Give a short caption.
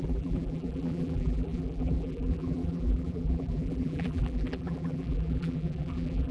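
Steady low rumble of a car driving on wet pavement, heard from inside the cabin.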